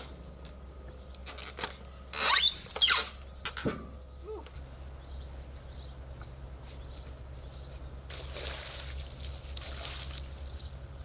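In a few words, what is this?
wood scraping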